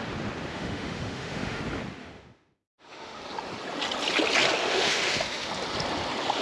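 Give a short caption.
Open-ocean waves and water rushing past a sailboat's hull under way, with wind buffeting the microphone.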